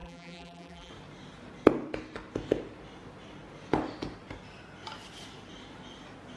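Hands patting and pressing a ball of cookie dough flat on a countertop: a quick cluster of sharp pats about two seconds in and another about four seconds in, then a faint scraping as a wooden rolling pin starts over the dough.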